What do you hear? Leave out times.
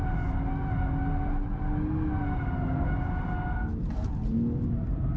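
Nissan Fairlady Z's twin-turbo V6 working hard through a NISMO stainless sports exhaust, its pitch rising and falling as the throttle is worked.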